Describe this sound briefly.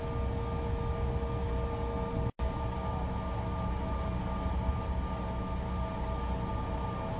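Bombardier CRJ700 jet engines heard from inside the cabin: a steady hum with several held tones over a deep rumble.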